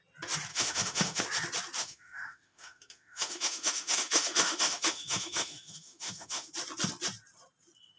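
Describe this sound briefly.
Peeled raw green mango being grated on a hand-held metal grater.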